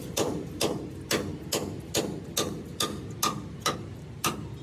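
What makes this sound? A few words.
hammer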